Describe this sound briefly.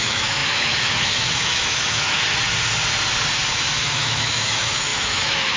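Electric angle grinder with a 36-grit flap disc grinding the edge of a steel lawn mower blade clamped in a sharpening jig: a steady grinding hiss.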